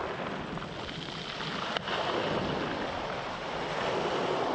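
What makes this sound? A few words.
sea waves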